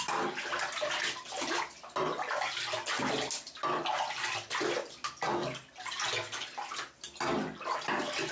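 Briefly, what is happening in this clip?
Bathwater splashing and sloshing in a shallow tub as a cat is washed, with water scooped up and poured over it from a cup. It comes in irregular bursts.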